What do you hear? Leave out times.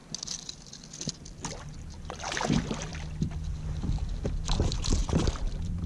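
Water sloshing and splashing against a Hobie Outback kayak, with irregular sharp knocks and a steady low rumble.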